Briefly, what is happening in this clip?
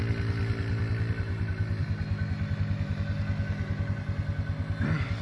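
2018 Polaris Phoenix 200 ATV's single-cylinder four-stroke engine running as it is ridden.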